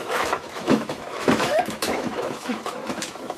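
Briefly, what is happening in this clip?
Cardboard toy boxes and plastic packaging being handled and torn open, with irregular crinkling, rustling and scraping.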